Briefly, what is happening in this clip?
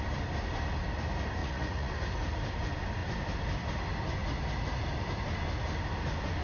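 Freight train of open steel box wagons rolling past close by: a steady, loud rumble of wheels on rail with repeated clickety-clack as the wheels run over the rail joints.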